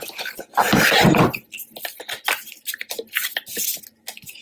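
Paper and cardboard being handled: a hard cardboard album box and its paper inserts and cards. There is a brief rustling scrape about a second in, then light taps and rustles of cards.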